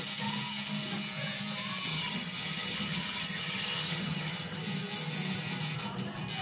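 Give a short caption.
Coil tattoo machine buzzing steadily as it needles ink into skin.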